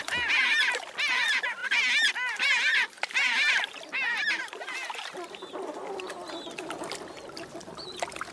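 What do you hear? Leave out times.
King penguin colony calling.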